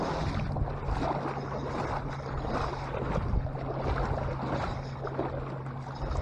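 Shallow lake water sloshing and splashing around an angler's waders as he wades, with wind on the microphone and a steady low motor hum underneath.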